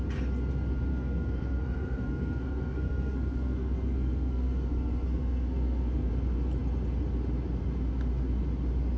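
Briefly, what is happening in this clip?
Cabin noise inside an Airbus A321 airliner.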